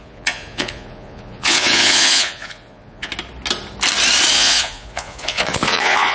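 Cordless power tool whirring in two short bursts about two seconds apart as it runs out the 8 mm heat-shield bolts on an engine's exhaust side. Light metal clicks and clinks follow near the end.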